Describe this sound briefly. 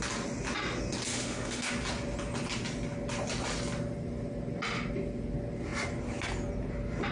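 Electric pottery wheel motor humming steadily as wet hands shape the spinning clay. Short scattered wet squelches and taps come from the hands on the clay.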